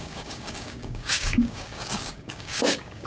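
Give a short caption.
Hands pressing and rolling a wet wool felt tube over bubble wrap to shrink it during fulling: a few faint, short rustling swishes.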